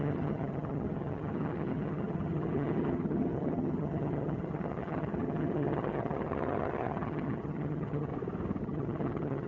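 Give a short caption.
Sikorsky S-64 Skycrane heavy-lift helicopter holding a hover with a slung load, its rotor and twin turbine engines running steadily.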